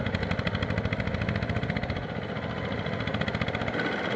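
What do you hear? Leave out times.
Small single-cylinder diesel engines of two-wheel power tillers (Kubota RT155 type) running steadily under load as the machines plough flooded paddy mud on steel cage wheels, with a fast, even chugging.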